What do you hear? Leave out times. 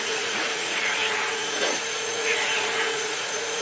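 Vacuum cleaners running steadily with a whine, their nozzles and brush attachments being drawn over cats' fur.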